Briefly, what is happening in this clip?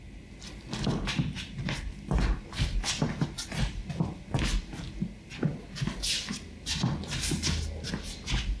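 Shoes stepping, stamping and scuffing on a wooden parquet floor in quick, irregular footwork steps, with an occasional sole squeak.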